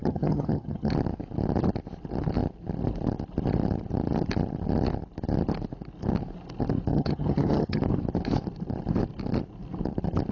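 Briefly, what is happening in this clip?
Rattling and knocking from a bike-mounted camera as the mountain bike moves slowly up a paved road: many irregular sharp clicks and knocks over a low rumble.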